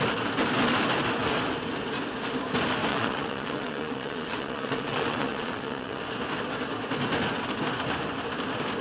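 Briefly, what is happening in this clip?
A railroad motorcar (speeder) running along the track, its small engine droning at one steady pitch under a constant rushing noise.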